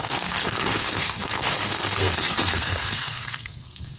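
Furadan insecticide granules sprinkled over loose soil, making a dense rustling, crackling patter that fades out about three and a half seconds in.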